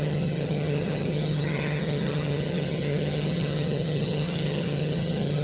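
A steady low mechanical hum at a constant pitch, unchanging throughout.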